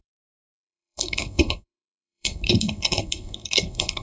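Sharp clicks and light scraping from work on the back of a laptop's LCD screen panel to get at the backlight circuitry: a short cluster about a second in, then a denser run of clicks near the end.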